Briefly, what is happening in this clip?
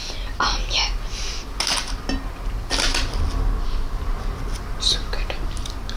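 Close-miked eating sounds of fried chicken.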